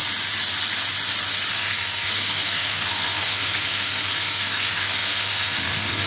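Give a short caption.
Diced potatoes frying in hot oil in a cast iron pan.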